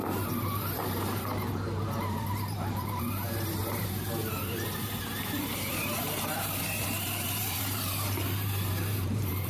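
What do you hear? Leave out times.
A radio-controlled rock crawler's electric motor and geared drivetrain whining as it climbs rocks and ramps, the whine rising and falling with the throttle.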